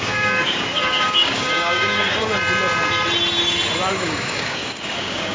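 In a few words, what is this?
vehicle horn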